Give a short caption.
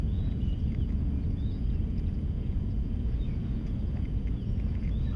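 Steady low outdoor rumble, with faint short bird chirps and whistles scattered through it and a few soft clicks.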